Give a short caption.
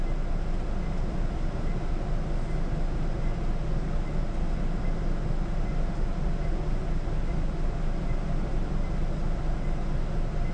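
Scania city bus under way, its engine and rolling noise heard from the driver's seat as a steady low rumble.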